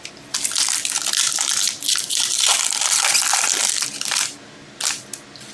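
Plastic foil wrapper of a hockey card pack being torn open and crumpled in the hands: a dense crackle starting about half a second in and lasting about four seconds, then a single sharp click.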